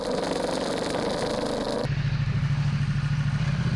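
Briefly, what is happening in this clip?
Ducati XDiavel S's 1262 cc Testastretta V-twin on the road.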